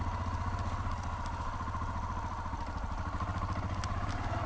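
Yamaha XT 600 E's single-cylinder four-stroke engine running steadily at low revs, with an even beat and no revving.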